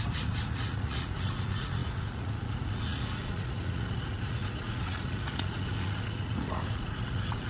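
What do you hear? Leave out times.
A boat engine idling with a steady low hum, and now and then a run of rapid, even clicking over it.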